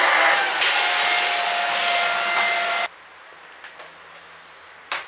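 Handheld vacuum cleaner running with a steady whine, then cutting off abruptly about two and a half seconds in. A single sharp knock follows about two seconds later.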